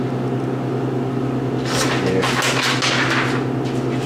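A sheet of drawing paper is handled and lifted off the table: a short cluster of rustling, crackling paper strokes from about halfway in, over a steady low room hum.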